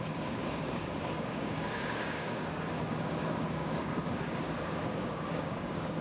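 Cabin noise of a Mercedes-Benz OH 1626 coach cruising at highway speed: a steady engine drone with tyre and road noise, swelling slightly midway as it overtakes another coach.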